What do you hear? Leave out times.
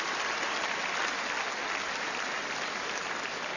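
Large arena crowd applauding, the clapping slowly dying down.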